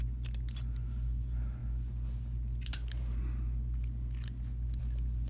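A few sharp metallic clicks from a brass antique street letter box padlock and its key being handled. The loudest is a quick double click about halfway through, as the shackle is pushed shut.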